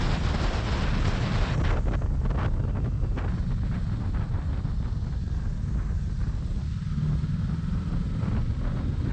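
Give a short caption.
Sport motorcycle engine running on the road.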